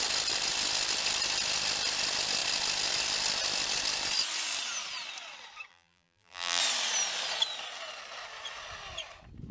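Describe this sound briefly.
Rotary hammer drilling through stone veneer and poured concrete with a long masonry bit.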